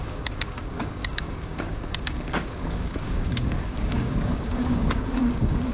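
Mountain bike rolling over a dirt forest trail: a steady low rumble of tyres and bike rattle, with scattered sharp clicks and ticks. A low steady hum joins about four seconds in as the ride gets slightly louder.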